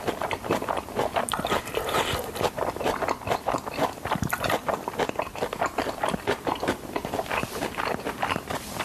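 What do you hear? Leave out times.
Close-miked chewing of a large mouthful of food, with many quick wet clicks and crunches from the mouth. The mouthful includes fresh green sprouts, eaten alongside kimchi-cheese sweet-and-sour pork.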